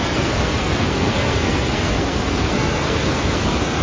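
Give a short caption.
Large waterfall in full, high flow: a steady, even rush of falling water.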